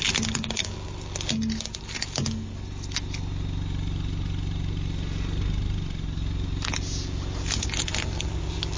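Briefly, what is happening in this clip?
A car engine running low and steady while its tyre rolls over a plastic toy truck on asphalt, the plastic cracking and crunching under the wheel several times.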